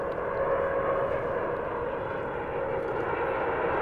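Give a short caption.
Japan Airlines Boeing 777-300ER's GE90 turbofan engines on final approach. The jet noise swells as the airliner passes, carrying a whine that slowly falls in pitch.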